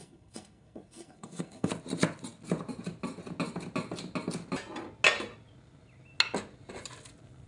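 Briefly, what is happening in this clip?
Kitchen utensil sounds: a knife knocking and scraping on a wooden cutting board and against a speckled enamel pot, and a spoon stirring in the pot.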